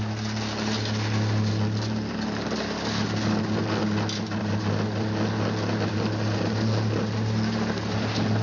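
Concrete pump's engine running steadily under load, a constant low drone with an even hiss over it.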